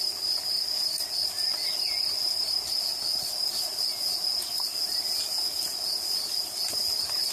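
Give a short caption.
Insects trilling steadily in a high, finely pulsing chorus, with scattered sharp clicks and rustles from goats browsing on twigs and leaves.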